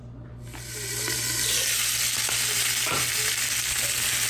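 Braised pork spare ribs sizzling as they go into hot oil in a frying pan on high heat to be browned crisp. The sizzle starts about a second in, builds as more pieces go in, then holds steady and loud, with a few light clicks.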